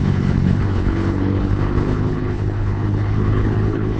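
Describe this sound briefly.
Suzuki Gixxer 150 Fi's single-cylinder engine running under way. Its note rises and falls with throttle and gear changes.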